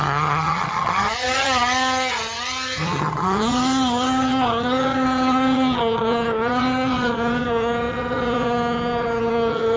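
Snowmobile engine at high revs as the sled skims across open lake water: the revs climb about a second in, then hold high and steady with small wavers. The hiss of water spray joins in early on.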